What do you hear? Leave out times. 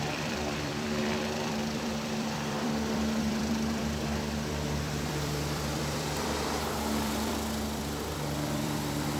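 Helicopter on its helipad being warmed up on the ground, its engine and rotor running with a steady drone. Motorbikes and cars pass close by on the road.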